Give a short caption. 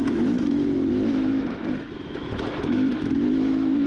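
Off-road enduro dirt bike engine revving up and down over and over as the throttle is opened and closed, with scattered knocks and clatter.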